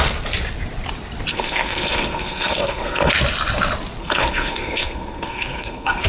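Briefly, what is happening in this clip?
Leather camera case being handled: leather rubbing and creaking, with scattered knocks.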